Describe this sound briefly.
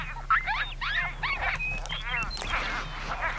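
Coyote pup whines and yips.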